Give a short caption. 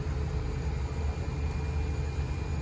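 Cessna 208 Caravan's PT6A turboprop engine and propeller running steadily, heard from inside the passenger cabin as a deep drone with a steady hum on top.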